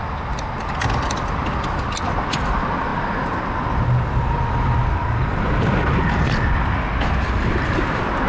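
Road traffic noise from passing cars, with a low wind rumble on the microphone of a moving bicycle.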